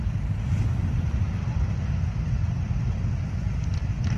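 A pack of Harley-Davidson motorcycles with their V-twin engines running together, making a steady low rumble.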